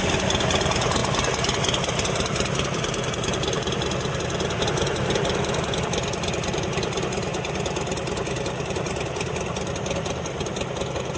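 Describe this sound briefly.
Buell XB12SS Lightning's 1203 cc air-cooled V-twin engine running steadily at low revs.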